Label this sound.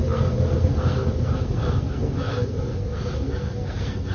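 room hum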